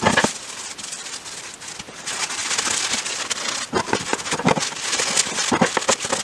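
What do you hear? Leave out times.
A paper towel rubs and buffs polishing paste off the steel head of Knipex end-cutting pincers, with irregular crinkling, rustling and small ticks.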